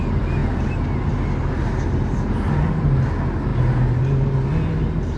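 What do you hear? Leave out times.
Car interior noise while driving: the engine and tyres make a steady low rumble.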